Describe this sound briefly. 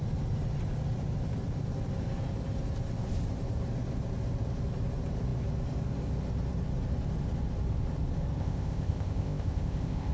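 Steady low rumble of engine and road noise from inside a vehicle cruising on a highway, with a faint whine over it.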